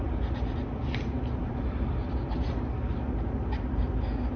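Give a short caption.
Drawing on sketchbook paper: quiet, irregular scratching strokes of a drawing tool across the page, over a low steady room hum.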